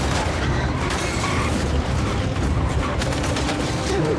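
Car-chase sound mix: heavy armoured trucks and cars running with a loud low rumble, under a dense run of sharp cracks that is thickest about three seconds in.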